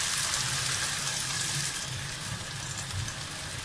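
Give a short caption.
Rings of zalabia batter frying in shallow oil in a pan.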